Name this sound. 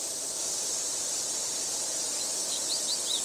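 insects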